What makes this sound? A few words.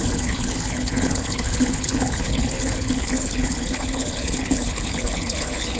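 water tap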